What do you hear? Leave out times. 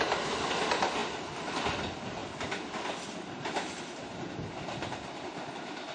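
Electric commuter train passing through the station at speed without stopping, its wheels clattering rhythmically over the rail joints.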